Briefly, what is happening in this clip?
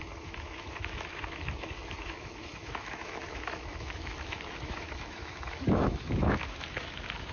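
Folding-bike tyres crunching and crackling over a gravel track.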